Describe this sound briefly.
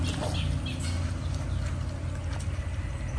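Otters squealing and chirping in short, high calls as they crowd a basin of fish to beg.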